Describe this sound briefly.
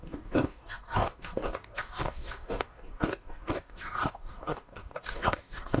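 Frozen purple flavoured ice crunching as it is bitten, chewed and broken apart by hand, close to a clip-on microphone: a dense, continuous run of crisp crunches.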